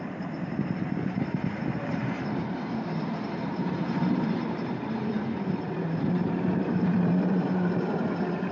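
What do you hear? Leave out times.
Coles rail crane's diesel engine running as the crane travels along the track.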